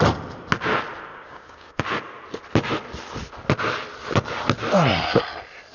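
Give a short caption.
Basketballs bouncing on a bare concrete floor and striking the backboard and rim: a string of sharp thumps at uneven intervals, echoing in a large hard-walled empty building.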